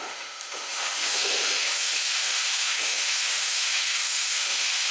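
Amla (Indian gooseberry) pieces with ginger and green chillies sizzling steadily in a wok on a low flame while a spatula stirs them. The sizzle comes up about a second in, after a short sharp sound at the start.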